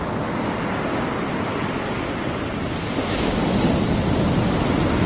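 Ocean surf breaking on a beach: a steady rush of waves that grows a little louder about halfway through.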